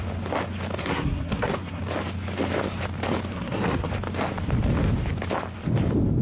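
Boots walking over snow and broken shore ice, about two steps a second. About four and a half seconds in, a gust of wind buffets the microphone for about a second.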